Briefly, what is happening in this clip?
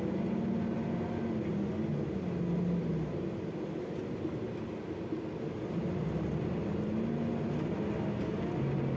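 Scania DC13 six-cylinder diesel engine of a Scania K360IB bus running under way, its pitch rising and falling several times as engine speed changes.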